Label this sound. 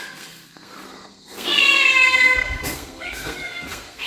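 cat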